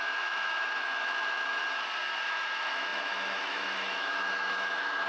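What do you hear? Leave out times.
Light Machines Corporation bench-top CNC mill cutting acrylic with a 1/8-inch two-flute carbide end mill at 5000 rpm, 0.1 inch deep.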